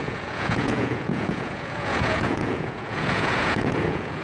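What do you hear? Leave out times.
Fireworks display going off in a steady run.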